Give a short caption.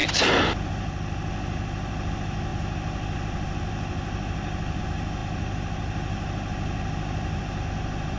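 Cessna 172SP's four-cylinder Lycoming engine and propeller running steadily, heard from inside the cabin as an even drone.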